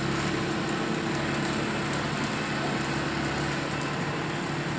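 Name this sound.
tractor engine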